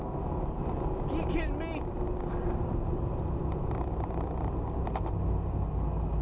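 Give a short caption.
A 1993 Corvette's LT1 V8 runs at steady high speed, heard from inside the car along with wind and road noise.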